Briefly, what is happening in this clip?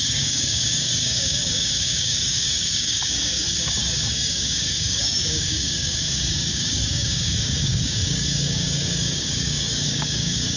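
Steady, high-pitched insect chorus droning without a break, over a low background rumble.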